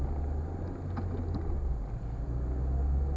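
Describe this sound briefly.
Car engine and road rumble heard from inside the cabin while driving, a steady low drone whose pitch steps up and down a few times as the car changes speed.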